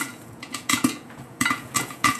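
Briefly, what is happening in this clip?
Popcorn kernels popping in oil inside a lidded metal pressure cooker.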